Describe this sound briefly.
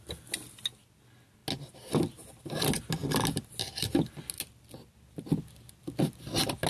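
Slip-joint pliers gripping and twisting a small 3-inch Cyclone spa jet in its stainless trim ring, trying to unscrew the stuck jet: irregular clicks, scrapes and metallic clinks.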